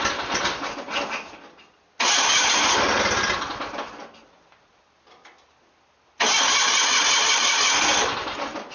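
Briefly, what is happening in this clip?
Gravely 817 garden tractor's engine being started through its newly installed muffler: three short cranking tries that each die away.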